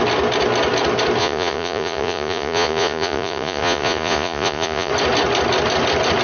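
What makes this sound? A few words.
sewing machine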